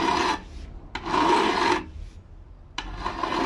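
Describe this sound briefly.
A hand file being stroked across the steel jaws of old wire cutters held in a vise.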